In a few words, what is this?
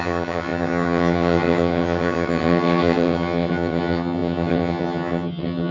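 train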